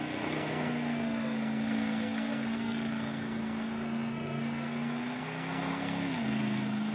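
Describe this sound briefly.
Engine of a Toyota 4Runner-bodied mud truck on tractor tires, held at steady revs as it pushes through a deep mud hole.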